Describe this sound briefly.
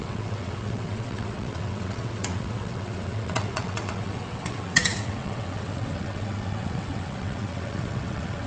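Stir-fry cooking in a nonstick frying pan on a gas hob: a steady low hum throughout, with a few knocks and scrapes of a wooden spatula and a spoon against the pan.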